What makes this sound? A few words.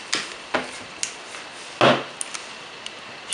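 plastic bag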